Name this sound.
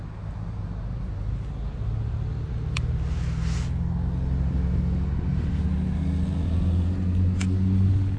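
engine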